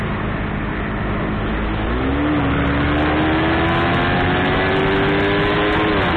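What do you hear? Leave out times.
Small single-cylinder motorcycle engine under way, with heavy wind rush on the microphone.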